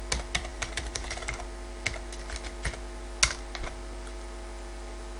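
Computer keyboard being typed on, a quick run of key clicks for about four seconds with one louder click near the end of the run, over a steady low electrical hum that carries on alone afterwards.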